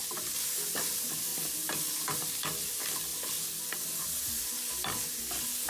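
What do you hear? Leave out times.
Diced celery sizzling in hot oil in a stainless-steel pot, with a steady hiss, while a wooden spatula stirs it, scraping and knocking against the pan in many short clicks.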